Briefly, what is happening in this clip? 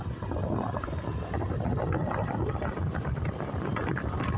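Wind rushing over the microphone of a moving vehicle, with a low rumble underneath, rising and falling in uneven gusts.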